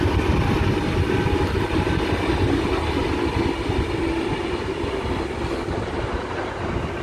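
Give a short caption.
Sydney double-deck electric suburban train running past on the tracks: a steady rumble of wheels on rail with a faint motor hum, slowly fading as it moves away.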